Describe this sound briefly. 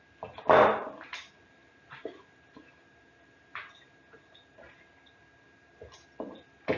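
A large spoon stirring thick dough in a glass mixing bowl: irregular scrapes and clinks of the spoon against the glass, some ringing briefly.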